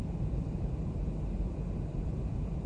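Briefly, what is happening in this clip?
Steady low rumble of a jet airliner cabin on approach, engine and airflow noise heard from a window seat.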